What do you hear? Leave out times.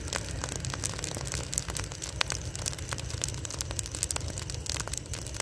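Burning rice straw heap crackling, with many sharp pops and snaps throughout.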